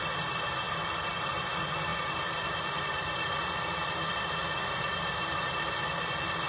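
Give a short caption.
Z Tech QM Plus laser engraver running while it engraves sterling silver: a steady rushing machine noise, like a fan or blower, with several steady high tones on top.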